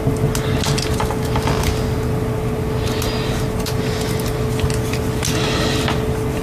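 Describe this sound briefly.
Scattered small, sharp clicks and taps as a small screwdriver tip and fingers work a wire's pin out of a plastic LiPo balance plug housing.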